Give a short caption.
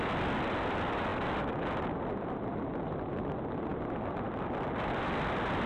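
Loud, steady rush of airflow and motor noise picked up by a camera mounted under the wing of a radio-controlled motor glider in flight.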